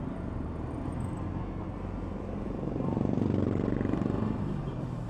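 Motorcycle riding noise from a Yamaha XSR155's single-cylinder engine and the wind, steady, with an engine sound that grows louder and fades again between about two and a half and four and a half seconds in.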